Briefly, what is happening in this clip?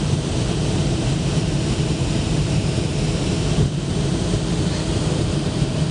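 Boeing 757 cabin noise on descent: the steady drone of the turbofan engines and the airflow, heard from inside the cabin beside the wing. It is a strong, even low hum with a few faint steady tones above it.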